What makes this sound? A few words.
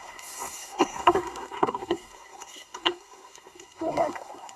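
scuba bubbles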